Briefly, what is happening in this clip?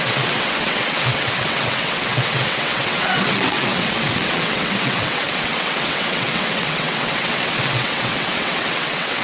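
Steady rain falling on trees, leaves and a wet paved yard: an even, unbroken hiss of rainfall.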